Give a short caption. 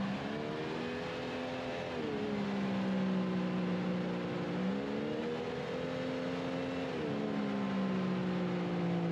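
Lifted Jeep Cherokee's engine revving up and down repeatedly as it claws through deep mud ruts.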